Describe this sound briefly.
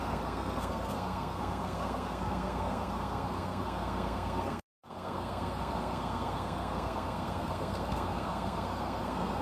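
Steady hum of a standing JR 115 series electric train idling at the platform with its equipment running.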